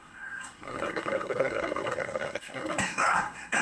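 A man belching, one long drawn-out burp lasting about two seconds after gulping water, followed by two short sharp vocal bursts near the end.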